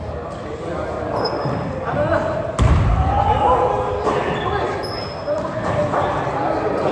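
Basketball bouncing on a hardwood gym floor, with a loud thud about two and a half seconds in, under steady overlapping talk from players and spectators in the echoing gym. A few brief high squeaks come through.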